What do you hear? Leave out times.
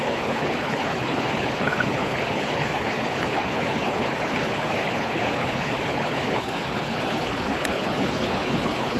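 Steady rushing of a stream flowing over rocks, with a faint click or two, perhaps from the wood fire.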